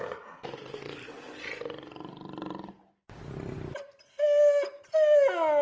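A cheetah growling roughly for about three seconds. Then, from about four seconds in, a dog whining in long, loud, high calls that dip and rise again in pitch.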